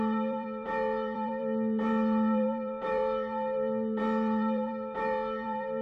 Lessines, Belgique - Lessines bells
Manual ringing of the three bells of the Lessines church.
Lessines, Belgium, June 2014